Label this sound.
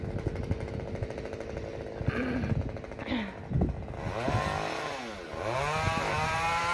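chainsaw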